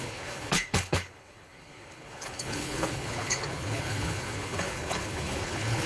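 Three quick, sharp metallic clinks of hand tools, a pointed pick and pliers, striking the steel housing of a magnetic coil being stripped for rewinding. A low rumble builds in the background after that.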